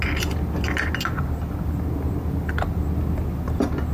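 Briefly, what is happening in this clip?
Small metallic clicks and clinks of a carburetor float bowl and its bowl nut being handled and fitted back on by hand.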